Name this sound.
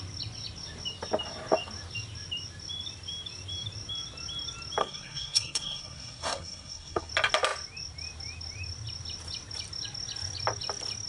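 cricket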